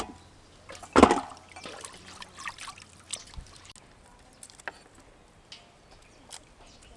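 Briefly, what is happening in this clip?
Water sloshing and trickling as raw chicken pieces are washed by hand in a steel basin.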